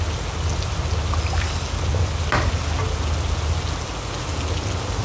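Coconut-milk curry broth simmering in a wok with a steady fizzing crackle while a steel ladle stirs it, with one sharp click about two seconds in.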